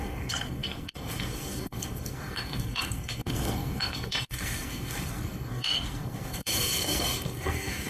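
Chopsticks clinking and scraping against a ceramic plate and a stainless-steel hotpot as food is pushed into the pot and stirred, with many small sharp clicks and one loud clink about five and a half seconds in.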